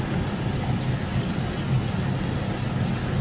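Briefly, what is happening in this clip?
A steady low rumble with a fainter hiss over it, as a pan of rui fish and potato curry cooks on the stove.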